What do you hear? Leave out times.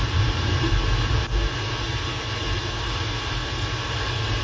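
3D printer running mid-print: a steady whir from its fans with a low hum, and several steady tones from its stepper motors as the print head moves.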